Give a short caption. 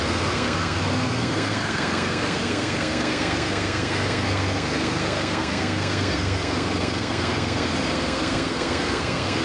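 Motorcycle engine running steadily under way, with road and wind noise, heard from the rider's seat inside a rock-cut tunnel.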